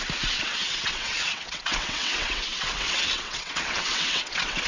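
Cross-country skis hissing over packed snow in a steady stride rhythm, each glide swelling and fading, with a few sharp clicks.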